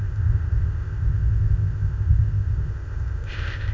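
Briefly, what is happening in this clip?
Vehicle driving along a snow-packed road.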